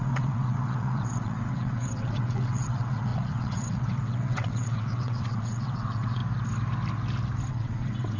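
Open-air ambience: a steady low hum under a short, high chirp that repeats about once a second, with a few faint clicks.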